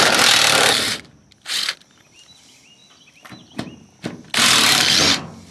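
DeWalt 20-volt cordless impact driver backing screws out of steel siding: two hammering bursts of about a second each, one shortly after the start and one near the end, with a brief burst between them.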